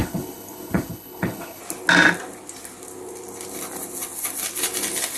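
A few short knocks and clinks of a spatula and a small bowl being handled at the pan, the loudest a ringing clink about two seconds in. Then a faint, soft hiss as sugar is sprinkled into hot melted butter in a nonstick frying pan.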